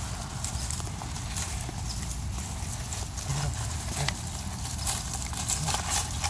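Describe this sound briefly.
Dry leaves and pine straw rustling and crackling under the paws of six-week-old Chiweenie puppies as they scamper and play. The sound is faint: scattered light crackles and ticks over a low steady rumble.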